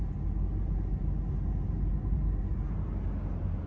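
Steady low rumble of a car being driven, heard from inside the cabin.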